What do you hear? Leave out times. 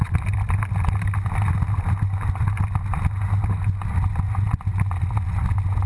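Mountain bike descending a rough dirt trail, heard through a bike-mounted action camera: a steady low rumble of wind and vibration with a constant clatter of small knocks as the tyres and frame hit stones and ruts.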